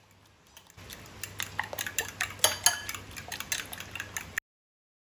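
A metal spoon beating raw eggs in a bowl: quick, repeated clinks of the spoon against the bowl's sides, starting about half a second in and stopping abruptly about four seconds in.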